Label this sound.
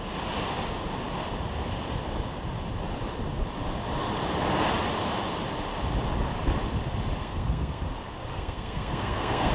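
ship bow wave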